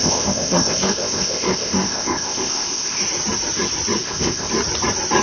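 Great Pyrenees panting close to the microphone, about four breaths a second, over a steady high hiss.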